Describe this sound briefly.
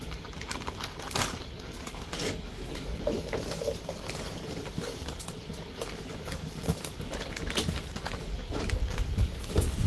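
Soft, irregular clicks and rustles of hands handling food in a small woven bamboo basket on a bamboo table, over a faint low background rumble.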